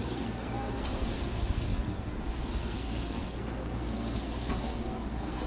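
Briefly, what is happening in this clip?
Railway station platform ambience.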